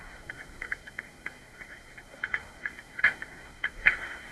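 Light, irregular clicking and ticking as a new spin-on oil filter is threaded onto the engine by hand, with a few louder clicks in the second half.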